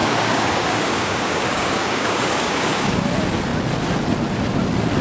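Sea surf breaking and washing up a sandy beach: a steady rush of waves, with wind on the microphone. About three seconds in the hiss eases and a lower rumble comes up.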